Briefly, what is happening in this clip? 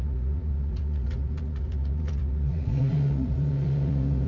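1994 Ford Mustang GT's 5.0 V8, breathing through shorty headers, an X-pipe and Flowmaster 40-series mufflers, heard from inside the cabin. It idles steadily.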